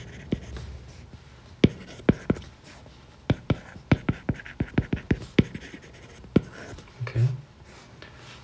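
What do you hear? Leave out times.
Stylus tip tapping and scratching on a tablet's glass screen during handwriting: a steady stream of irregular sharp clicks as each stroke is written.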